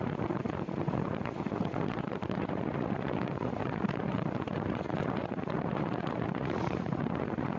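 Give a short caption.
Wind rushing over the microphone of a moving bicycle rider, a steady buffeting noise with many small clicks and rattles mixed in.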